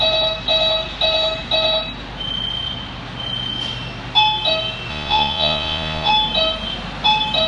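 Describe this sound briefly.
Shenzhen Metro Line 11 train's door warning tones.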